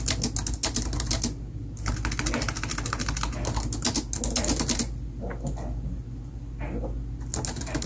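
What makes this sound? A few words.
keyboard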